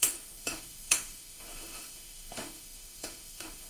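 Steel spoon stirring spiced vegetables in a black kadai, knocking and scraping against the pan about six times, over a light sizzle of the frying.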